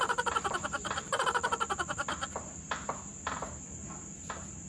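Rapid pulsing croak-like trills come in two loud bursts and die away about two seconds in. They are followed by a handful of sharp clicks from a knife cutting butterscotch bars against a metal baking pan.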